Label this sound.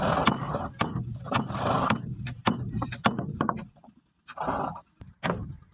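hammer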